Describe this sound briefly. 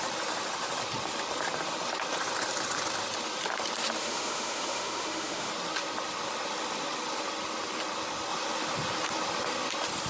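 A machine motor running steadily in a workshop.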